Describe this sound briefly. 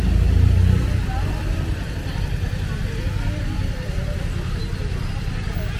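Road traffic passing close by.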